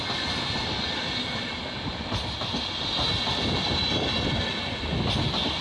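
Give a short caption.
Deutsche Bahn Intercity passenger coaches rolling past close by, wheels clattering over rail joints and points with a steady high-pitched whine above the rolling noise.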